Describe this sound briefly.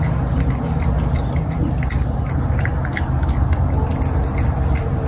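A cat eating wet pâté cat food from a plate, with irregular wet chewing clicks and smacks over a steady low hum.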